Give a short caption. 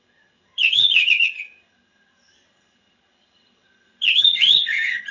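Orange-headed thrush (anis merah) singing.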